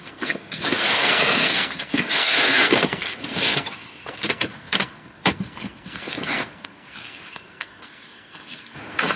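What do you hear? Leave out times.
Rustling and sliding as a person shifts on hands and knees across a quilted leatherette cargo mat.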